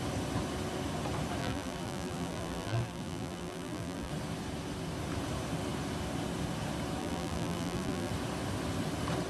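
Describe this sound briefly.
JCB backhoe loader's diesel engine running steadily under load while the backhoe arm and bucket work loose earth. A few sharp metallic clanks stand out above the drone.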